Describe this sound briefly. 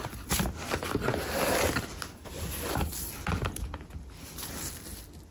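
Handling of a tempered-glass screen protector and its plastic packaging: irregular rustling, tearing and crinkling of film, with small clicks and taps.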